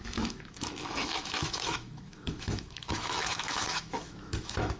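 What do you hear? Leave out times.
Plastic shrink wrap crinkling and tearing as it is stripped off a sealed cardboard box of trading cards.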